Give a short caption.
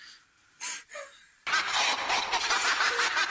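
A frightened young woman gasping and whimpering in short breaths.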